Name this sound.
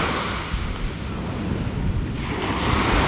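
ocean waves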